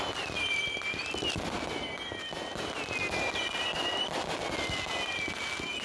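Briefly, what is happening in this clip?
Consumer fireworks grand finale: a dense, continuous barrage of bangs and crackle from many shots firing at once.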